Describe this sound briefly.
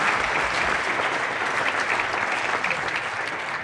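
Large audience applauding.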